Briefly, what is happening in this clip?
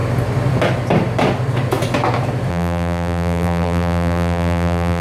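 Marinade being scooped with a plastic scoop and poured over beef ribs in steel pans: scattered splashes, drips and knocks of the scoop.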